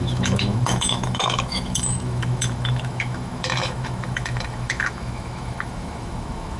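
Sharp metallic clinks and clicks of a screwdriver prying between the old brake pads in a 2000 Honda CBR600 F4's front brake caliper, spreading the pistons back to make room for new pads and rotors. The clicks come in a quick cluster about a second in, then grow scattered and thin out after about five seconds.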